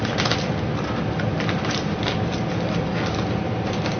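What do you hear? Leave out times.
Gold foil number balloons crinkling and rustling in the hands as string is threaded through them: irregular small crackles and ticks over a faint steady hum.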